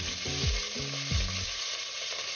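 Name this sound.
frying bacon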